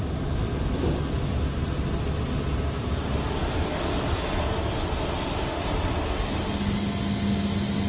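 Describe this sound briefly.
Steady mechanical rumble of engines on an airfield, with a few cuts.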